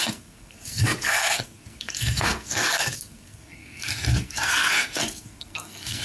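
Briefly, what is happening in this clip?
A knife slicing raw chicken breast fillet on a wooden cutting board.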